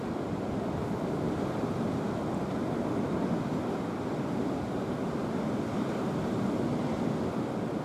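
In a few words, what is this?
ambient noise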